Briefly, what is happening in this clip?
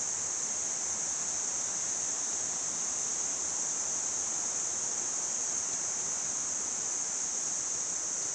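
A stream running steadily, with a continuous high-pitched chorus of crickets over it, the crickets the loudest part.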